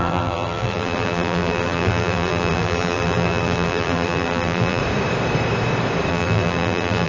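R160 subway train pulling into the station alongside the platform: a steady rumble of the cars and wheels on the rails, with a thin, steady high-pitched tone over it.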